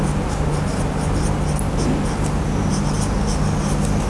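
A pen writing on paper: many short, faint scratchy strokes, over a steady low hum.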